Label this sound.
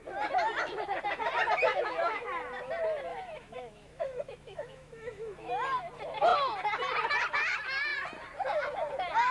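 children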